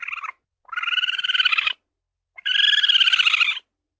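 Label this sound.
weasel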